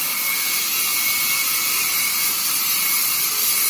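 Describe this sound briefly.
Large vertical band saw running and cutting timber as a slab is fed through, a loud, steady high-pitched hiss.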